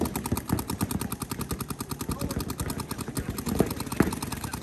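Paintball markers firing in rapid, steady streams, many shots a second, with a couple of louder knocks near the end.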